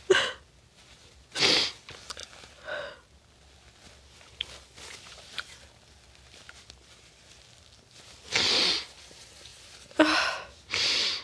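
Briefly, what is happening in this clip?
A woman crying: repeated sniffles and shaky, catching breaths, a few breaking into short voiced sobs.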